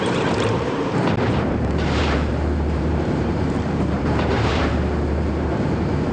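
Wind buffeting the microphone over a steady low rumble at sea, with two brief gusts of hiss.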